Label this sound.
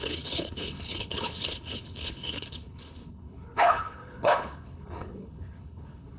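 dog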